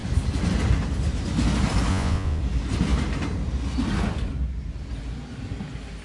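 A long freight train of autorack cars rolling past on the rails: a steady heavy rumble of wheels on track with rattles and clanks. About four and a half seconds in it turns duller and begins to fade, heard from inside a car as the train moves away.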